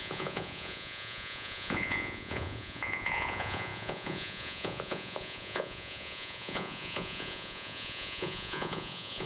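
Cubed lamb sizzling in hot oil with onions and carrots in a stainless steel pot as it starts to brown, stirred with a wooden spoon that scrapes and knocks against the pot now and then.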